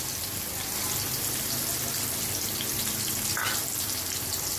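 Sliced onions and cumin seeds frying in hot ghee in an iron karahi: a steady sizzle with fine crackling as the tadka is fried toward golden brown. One brief, louder sound comes about three and a half seconds in.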